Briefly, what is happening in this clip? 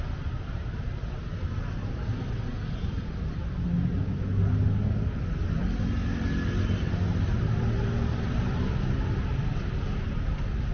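City street traffic: a steady low rumble of motor vehicles.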